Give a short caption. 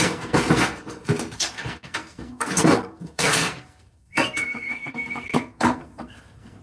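Sheet-steel microwave casing being wrenched off by hand, a fast run of metal clanks, knocks and rattles as the panel is pulled free and tossed aside.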